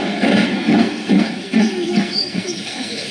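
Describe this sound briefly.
WD Austerity 2-10-0 steam locomotive 90775 working under steam.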